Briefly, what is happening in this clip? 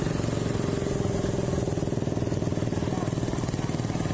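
A motorcycle being ridden at a steady pace, heard from the rider's seat.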